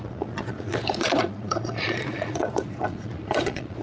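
Scattered light clicks and taps of a Torx socket on an extension, turned by hand to thread bolts into a plastic roof-rack cross bar foot, over a low steady hum.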